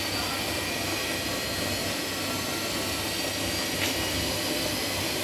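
Front-loading washing machine running a wash cycle, the drum turning wet, sudsy clothes, with a steady low hum.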